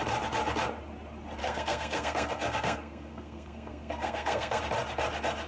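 Fresh ginger being grated on a metal box grater: quick, rasping strokes in three bouts with short pauses between them.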